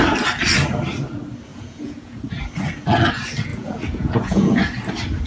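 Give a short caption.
Small dogs play-fighting, growling and scuffling in irregular bursts.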